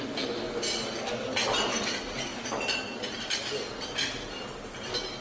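Cutlery and crockery clinking: a scatter of short, sharp clinks and taps, several a second, over a steady background hum of the room.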